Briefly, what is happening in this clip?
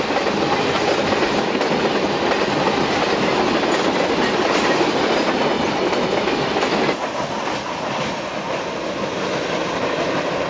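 Tank cars of a CSX sulphur freight train rolling past close by at speed: a steady rumble with wheels clacking over the rail joints.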